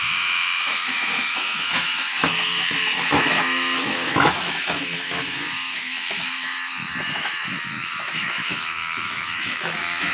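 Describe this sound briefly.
Oral-B electric toothbrush running with a steady buzz while a long-tailed macaque bites and chews on the brush head; the pitch sags briefly now and then under the load.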